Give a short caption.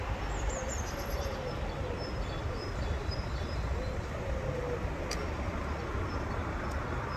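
Outdoor dawn ambience.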